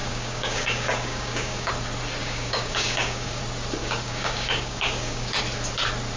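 Irregular soft clicks and taps of hands and fingers striking each other and the clothing during brisk hand gestures, over a steady low hum.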